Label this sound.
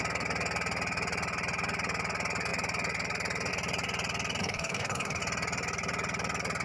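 boat engine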